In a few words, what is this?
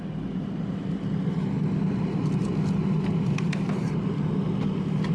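refrigerator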